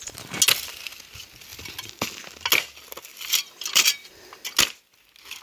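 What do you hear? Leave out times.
Two-handled clamshell post-hole digger being driven into dry red soil.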